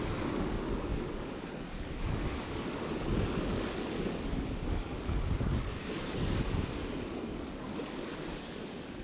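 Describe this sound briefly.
Strong wind buffeting the microphone in gusts, with a deep rumble, over waves washing onto the lake shore.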